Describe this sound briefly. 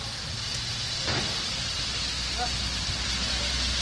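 Street traffic on a slushy road: a steady wet hiss of tyres.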